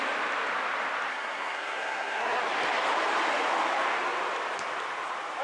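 Steady outdoor background noise with no clear tones, and a single sharp knock about four and a half seconds in.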